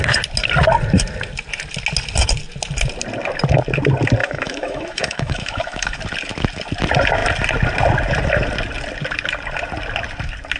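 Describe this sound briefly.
Water sloshing and gurgling with scattered splashes, broken by many irregular sharp clicks and knocks.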